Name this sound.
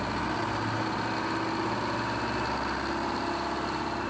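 diesel engine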